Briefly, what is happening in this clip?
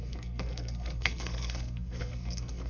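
Trading cards and foil packs being handled.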